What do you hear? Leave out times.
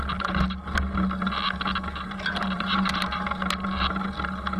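Rigid road bike on 700c wheels ridden over a bumpy dirt trail: a steady rumble and hum with many small knocks and rattles as the unsuspended bike hits the rough ground.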